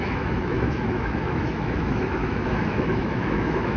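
Steady running noise of a Tuen Ma line Kinki Sharyo–Kawasaki electric train, heard from inside the passenger car: an even rumble of the train on the rails.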